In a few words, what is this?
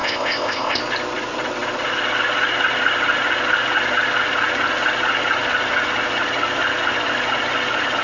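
milling machine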